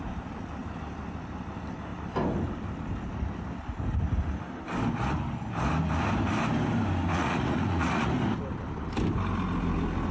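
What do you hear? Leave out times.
1987 Mitsubishi Fuso truck's diesel engine running as the truck moves off, revving up and falling back several times.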